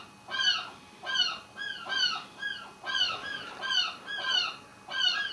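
Gulls calling on a chimney pot, heard down the chimney into the room: a steady run of loud yelping calls, about three every two seconds, each note rising and falling in pitch.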